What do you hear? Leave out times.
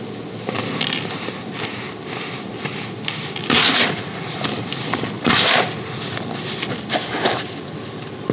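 Hands crushing and crumbling molded chunks of dried baking soda: soft crackling and crunching with scattered small snaps.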